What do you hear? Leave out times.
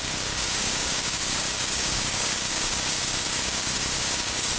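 Steady static hiss from the recording itself, with faint steady hum and tones underneath.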